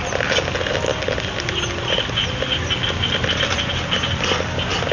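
Light clinks and scrapes of a metal ladle and chopsticks against a metal hotpot, a few scattered taps, over faint high chirping in the background.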